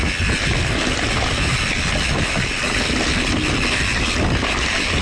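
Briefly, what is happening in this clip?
Wind buffeting the camera microphone and mountain-bike tyres rolling over a dirt trail, with the bike rattling over bumps; the noise rises and falls with the riding.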